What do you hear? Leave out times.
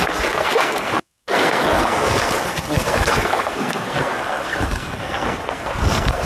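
Rough rush of wind buffeting the microphone, mixed with water splashing and rubbing on a wet young elephant being bathed.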